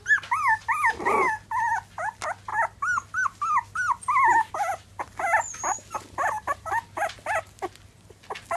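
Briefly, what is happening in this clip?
Three-week-old miniature dachshund puppies whimpering and squeaking almost without pause.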